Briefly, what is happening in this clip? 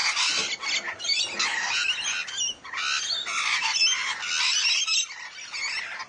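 A flock of rainbow and scaly-breasted lorikeets screeching and chattering without pause, many high calls overlapping, with a couple of brief lulls.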